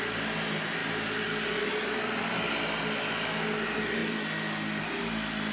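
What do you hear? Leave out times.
Hoover Lightweight 1340 upright vacuum cleaner switched on and running steadily while pushed over carpet.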